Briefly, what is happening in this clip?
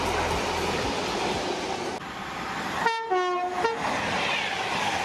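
Train of tank wagons rolling past with wheels clattering over the rail joints.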